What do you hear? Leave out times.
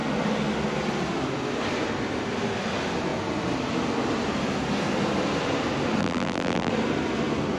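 A vehicle driving through a rock-cut tunnel: steady engine and tyre noise.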